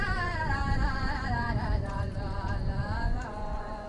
piazza Teatro Massimo Palermo (romansound) 6/2/10 h 19,15
Matilde Politti Simona di Gregorio - antichi canti femminili siciliani (edirol r-09hr)